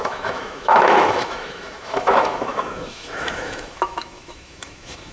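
A few light metallic clinks and short scrapes as brake hub parts and tools are handled by hand, in separate small bursts with sharp clicks near the end.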